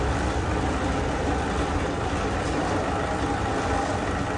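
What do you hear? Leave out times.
Electric deep-throat sheet-metal cutting machine running with a steady mechanical drone as its blade trims the edge of a pressed steel motorcycle seat base.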